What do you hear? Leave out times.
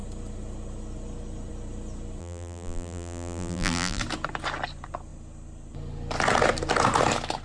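A car engine idling with a steady hum.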